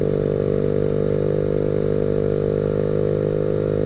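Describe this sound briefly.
Honda Beat scooter's single-cylinder engine heard through a loud aftermarket WRC racing exhaust while riding.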